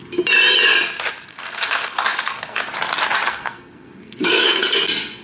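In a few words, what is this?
tumbler filling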